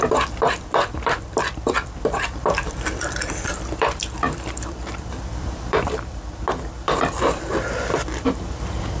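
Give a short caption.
Close-miked eating: wet chewing and biting of mixed rice, with a spoon scooping and scraping a bowl.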